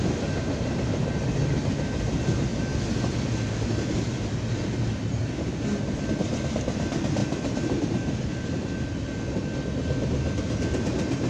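Double-stack container freight cars rolling past at speed: a steady rumble and rattle of steel wheels on the rails, with a faint steady high-pitched tone above it.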